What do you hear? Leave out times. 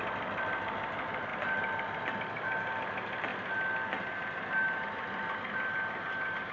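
Level crossing warning alarm beeping steadily in a two-tone pulse while a passenger train passes over the crossing.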